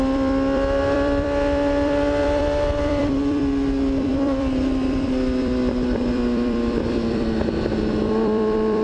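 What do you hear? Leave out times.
2013 Kawasaki Ninja ZX-6R 636's inline-four engine running at a steady high cruise under the rider, its pitch sagging and climbing gently as the throttle is eased and reopened through the bends, over a low rumble of wind and road noise.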